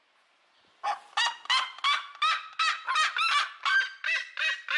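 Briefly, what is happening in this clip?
Red-legged seriema calling.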